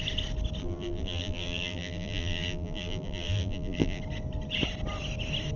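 A flock of small birds twittering: short high chirps in irregular clusters. A faint steady hum lies underneath, and there is one sharp click about four seconds in.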